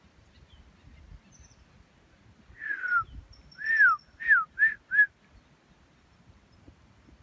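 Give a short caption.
Clear whistled notes that slide downward.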